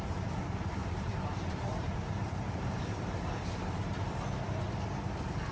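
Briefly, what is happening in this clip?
Tyne and Wear Metro Class 994 Metrocar running along the line, heard from inside the carriage: a steady low rumble of the moving train.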